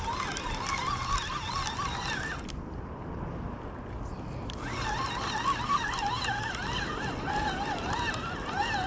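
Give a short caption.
Spinning fishing reel being cranked to retrieve line, a whirring whose pitch wavers with each turn of the handle.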